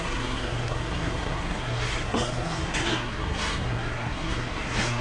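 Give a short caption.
Steady low motor hum over background noise at a fuel pump.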